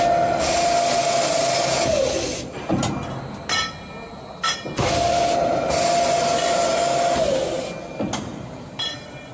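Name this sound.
chamfering machine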